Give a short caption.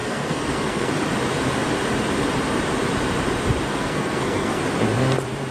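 Steady, even rumble and hiss of electric trains in a large station train shed, with a Southern electric multiple unit slowly approaching the platform.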